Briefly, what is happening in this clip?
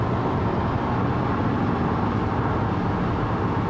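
Steady road noise of a car cruising at freeway speed, heard from inside the cabin: an even, low-heavy rumble of tyres and engine.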